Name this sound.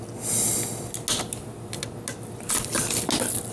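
plastic wrapper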